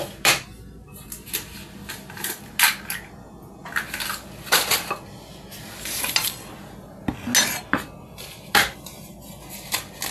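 Eggs being cracked against the rim of a bowl and bowls being handled: a scatter of sharp clicks and knocks, a few seconds apart.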